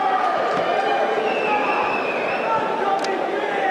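Crowd of spectators in a large hall, many overlapping voices talking and calling out at once.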